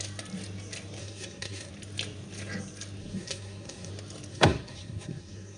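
Hands smoothing and turning an oiled ball of bread dough, with small soft pats and clicks, and one sharp knock about four and a half seconds in. A steady low hum runs underneath.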